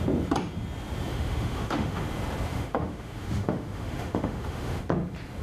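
A woman's footsteps knocking on a stage floor as she walks forward, a series of sharp, unevenly spaced steps.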